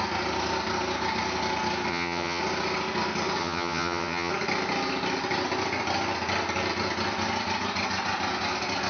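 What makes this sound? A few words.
motorcycle engine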